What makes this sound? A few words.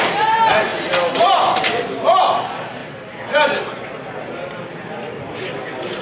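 sword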